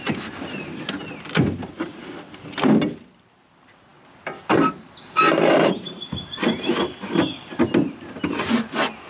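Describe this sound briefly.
Utility knife blade cutting and prying along the seam of the transom's L-shaped bottom lip on an aluminum jon boat, working loose a part stuck fast with 3M sealant. Irregular scraping, scratching and sharp knocks.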